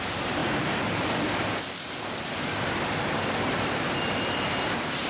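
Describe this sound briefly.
Steady din of a sawmill headrig at work: the saw cutting a log carried on a Cleereman three-knee scanning carriage, with conveyors and machinery running.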